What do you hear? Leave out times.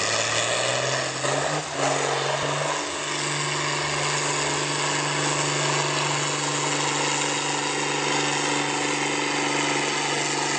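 John Deere farm tractor's diesel engine pulling a weight-transfer sled at full throttle.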